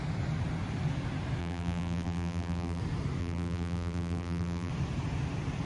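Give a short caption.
Turbulent floodwater rushing through a rock-cut spillway channel below a dam: a steady, loud, deep rushing noise.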